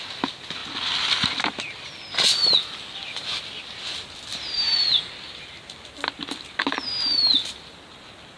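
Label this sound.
bird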